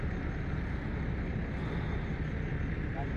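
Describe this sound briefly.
A steady rumble of background noise, heaviest at the low end.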